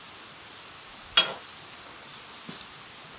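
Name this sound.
ladle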